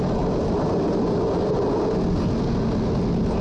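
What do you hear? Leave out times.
SWEG NE81 railcar running along the track, heard from the driving cab of its control car: a steady rumble of wheels on rail with a constant drone.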